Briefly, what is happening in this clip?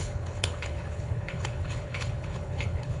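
Light, irregular clicks and ticks of a screwdriver bit and small screws on the metal parts of an MK8 3D-printer extruder as a screw is driven in by hand, over a steady low hum.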